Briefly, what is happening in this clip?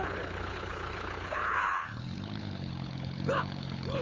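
An engine starting.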